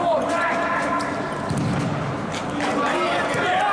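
A futsal ball being kicked and bouncing on a hard indoor court, several sharp knocks, under players' voices and shouts echoing in a sports hall.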